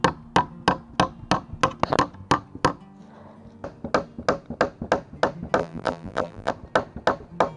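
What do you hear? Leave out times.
Nails being hammered into pine log beams.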